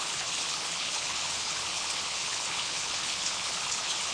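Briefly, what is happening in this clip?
Steady rain falling: a dense, even hiss with faint scattered drop ticks.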